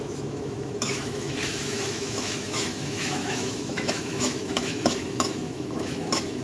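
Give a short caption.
Green peas and onion-tomato masala sizzling in a steel kadhai, stirred with a perforated metal spatula that clicks and scrapes against the pan.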